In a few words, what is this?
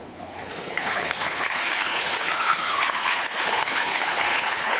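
applause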